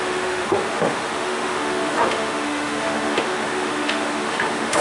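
Scattered light clicks and taps as a serpentine belt is worked back onto the pulleys of an engine by hand and with a belt tool, over a steady hum.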